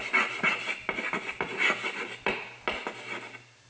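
Chalk writing on a blackboard: a run of scratchy strokes with a few sharp taps, stopping about three and a half seconds in.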